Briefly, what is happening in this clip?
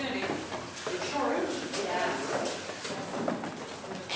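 Indistinct talking, with several sharp knocks scattered through it.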